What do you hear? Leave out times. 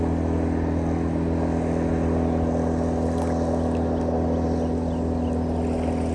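Small boat's outboard motor running steadily at speed as the boat passes by, a steady drone.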